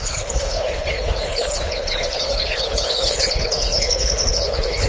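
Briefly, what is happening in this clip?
Wild birds calling: rapid high trills and short downward-sweeping calls, over a steady low background rumble of outdoor noise.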